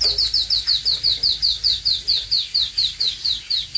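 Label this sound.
bird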